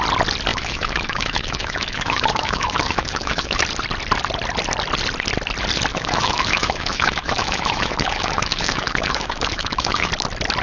Balanced contact mic immersed in the outflow of Lake Pupuke, among the lava fields